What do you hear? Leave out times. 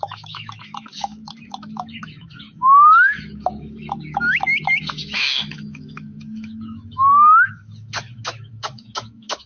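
Caged ringneck parakeet giving rapid runs of sharp clicks and three short, loud rising whistles, with some harsh chatter in between. A low steady hum runs underneath.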